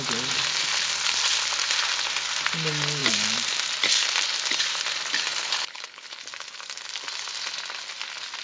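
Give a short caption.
Chicken curry frying with a steady sizzle.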